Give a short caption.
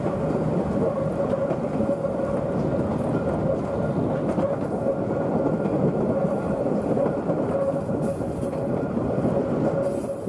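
Queensland Rail 2000 class diesel rail motor running along the track with a steady rumble and rail clatter. Its wheels squeal on the tight curves.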